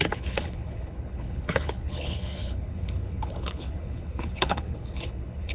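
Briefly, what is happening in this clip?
A person eating close to the microphone: mouth sounds of chewing, with frequent sharp, irregular crunches from crunchy pork ear and crisp raw radish eaten with a rice-noodle salad.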